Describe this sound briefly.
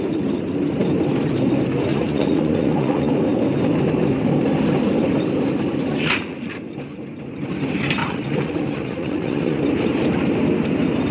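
Bamboo train (norry) running along the rails, a loud steady rumble of its motor and wheels on the track. Late on it briefly goes quieter, between two sharp clicks.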